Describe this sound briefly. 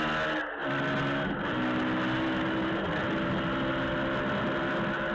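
Yamaha DT125's two-stroke single-cylinder engine running under way on the road.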